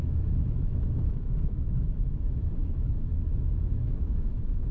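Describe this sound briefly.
Steady, loud low rumble of a vehicle in motion.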